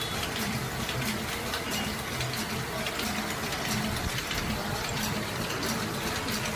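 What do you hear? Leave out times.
A small sheet-fed offset printing press running. Its cylinders, gripper chain and sheet feeder clatter in a steady, evenly repeating rhythm as it prints sheets.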